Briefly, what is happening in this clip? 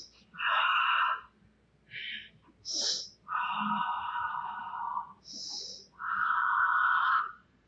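Forceful hissing breaths from a karate practitioner working through a form.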